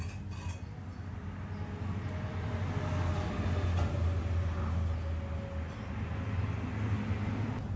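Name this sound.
motor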